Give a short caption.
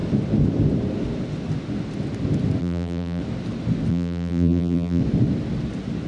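Thunder rumbling low and long, swelling and easing several times, with rain falling.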